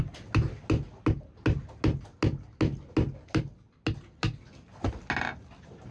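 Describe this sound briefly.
Wooden mallet tapping the handle of a screwdriver to drive it through the eye of a coconut.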